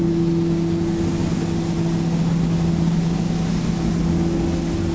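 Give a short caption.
Street sweeper truck running: a steady engine hum under a loud, even hiss that goes on unbroken.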